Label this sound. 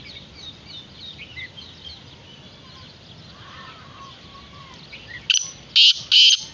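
francolin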